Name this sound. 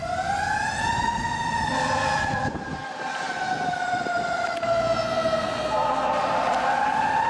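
fire siren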